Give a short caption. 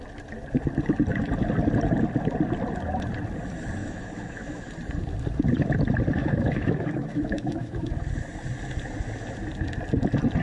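Scuba regulator breathing underwater: a short high hiss on each inhale.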